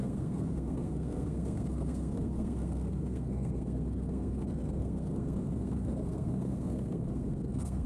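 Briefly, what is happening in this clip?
Boat under way at speed: twin outboard motors running steadily, mixed with wind buffeting the microphone and water rushing past the hull.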